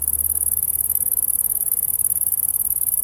Chaumont-Gistoux, Belgique - Criquets
Criquets sing in the shoulder, impossible to see, but what a concert... It's the summer signal in our countrysides. At the end of the recording, especially one is very nervous !
Chaumont-Gistoux, Belgium, 15 August 2016